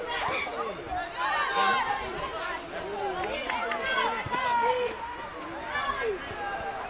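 Several voices calling out and chattering over one another on a football pitch, the shouts of players and people on the sideline during play.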